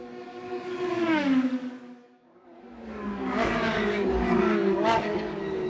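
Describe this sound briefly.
A montage of race car engines at high revs, passing one after another.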